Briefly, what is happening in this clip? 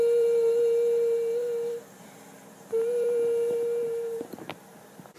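Telephone ringing tone after a number is dialled.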